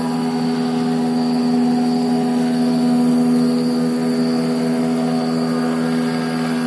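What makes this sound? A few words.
hum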